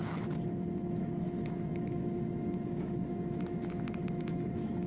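Airbus A321-200 cabin noise at a window seat over the wing: the jet engines running with a steady hum and two steady tones. There is a short hiss near the start and a few faint clicks about four seconds in.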